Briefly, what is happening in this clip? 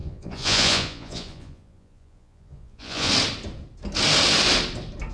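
Steering turned back and forth with the truck's weight on its wheels.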